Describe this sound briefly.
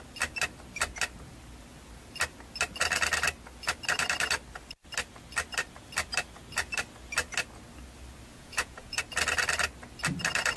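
Plastic toy clicking: sharp scattered clicks.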